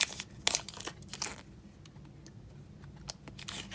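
Clear plastic protective film being peeled off an Apple iPad USB power adapter, crinkling and crackling. It comes in a burst over the first second and a half, then again near the end.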